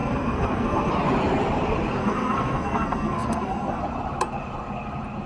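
Metra bilevel commuter cars rolling past and pulling away: a steady rumble of wheels on the rails that eases as the last car, the striped cab car, goes by, with one sharp click about four and a half seconds in.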